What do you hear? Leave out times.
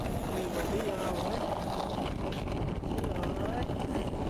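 Skateboard wheels rolling over rough asphalt in a steady rumble.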